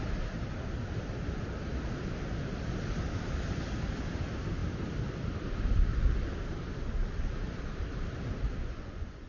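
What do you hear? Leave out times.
Waves breaking on a beach with strong wind buffeting the microphone in low rumbling gusts.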